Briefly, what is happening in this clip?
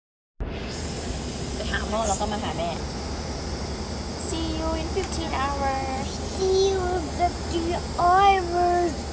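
Steady airliner cabin noise.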